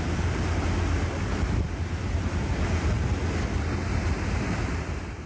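A boat under way: the rush of churning wake water and a low rumble, with wind buffeting the microphone. It fades out near the end.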